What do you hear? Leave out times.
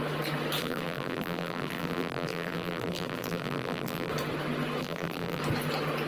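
Wet chewing and squishing of pani puri (fried hollow puris filled with spiced water and potato).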